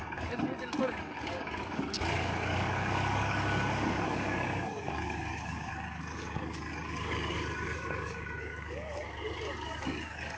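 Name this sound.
tractor engine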